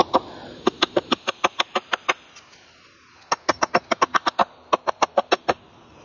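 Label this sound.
hatchet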